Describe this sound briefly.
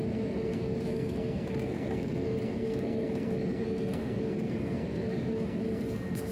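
Jet airliner cabin noise while taxiing: the engines and air system make a steady rumble with one constant humming tone over it, heard from inside the cabin.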